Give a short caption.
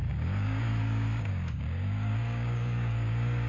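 CFMOTO side-by-side's engine revving hard, its pitch climbing and falling back again and again as the throttle is worked, with a hiss of noise above it.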